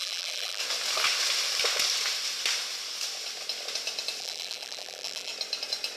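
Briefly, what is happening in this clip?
Chainsaw idling with a rapid rattle.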